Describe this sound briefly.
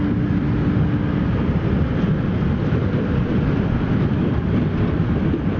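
Farm tractors' diesel engines running steadily, with the mechanical clatter of haymaking machinery.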